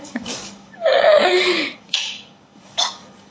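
Light laughter and short vocal exclamations from a woman and a young boy, with a few sharp clicks in the second half.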